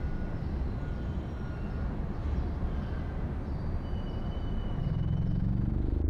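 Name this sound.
rumble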